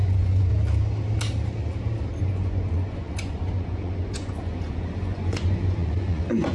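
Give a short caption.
Close-miked mouth and hand sounds of braised pig ear and tail being eaten: scattered sharp clicks and smacks.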